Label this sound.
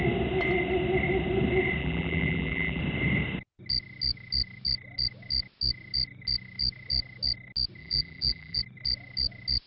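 crickets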